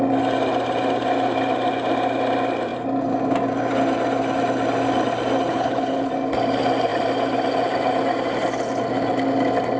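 Drill press running with a 1-1/8-inch Forstner bit boring into a thick wooden post: a steady motor hum under the noise of the bit cutting, removing the waste for a large through mortise.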